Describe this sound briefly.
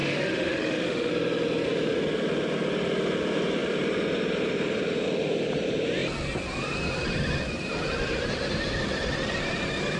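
Electric motors and gear drivetrains of RC rock crawlers whining as they drive, the pitch rising and falling with the throttle.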